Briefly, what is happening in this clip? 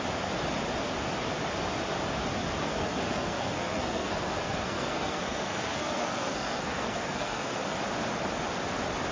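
Steady wash of Atlantic surf breaking on the shore and around offshore boulders, an even noise with no distinct waves standing out.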